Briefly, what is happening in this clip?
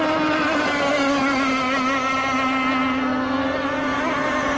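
Radio-controlled hydroplane's small two-stroke engine running flat out as the boat speeds across the water, a steady high-pitched buzz.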